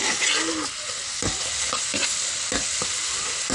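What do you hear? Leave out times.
Sliced onions sizzling in a metal pot while being stirred with a metal spoon: a steady high hiss with frequent sharp, irregular clicks as the spoon strikes and scrapes the pot.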